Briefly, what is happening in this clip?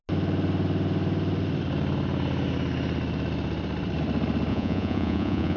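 Motorcycle engine running steadily while riding, with wind and road noise, heard from the bike itself behind its windscreen.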